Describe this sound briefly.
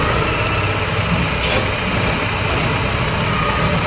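Telehandler driving slowly on concrete with its engine running steadily, plus a few sharp clicks.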